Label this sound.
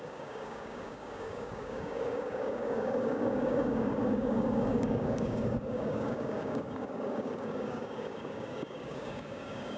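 jet airliner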